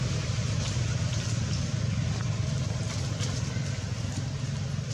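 A steady low rumble, like a motor vehicle's engine running, with a few faint ticks above it.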